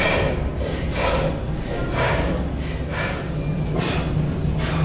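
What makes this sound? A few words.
breathing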